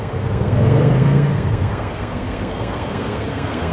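City street traffic: a motor vehicle passes, loudest about a second in, over a steady background of road noise, with voices mixed in.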